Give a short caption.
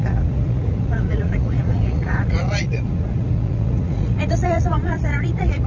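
Steady low drone of a car's engine and road noise heard from inside the cabin while driving, with voices talking over it at times.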